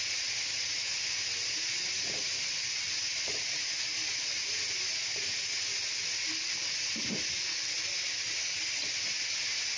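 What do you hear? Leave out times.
Steady hiss of steam from a pressure cooker cooking on the stove, under the soft rustle of hands rubbing oiled couscous grains in a bowl. A few light knocks.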